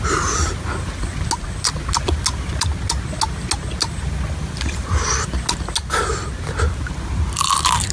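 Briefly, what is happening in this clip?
A person eating small crabs: many sharp crunches and cracks as the shells are bitten, chewed and broken apart, with softer slurps and puffs of breath in between.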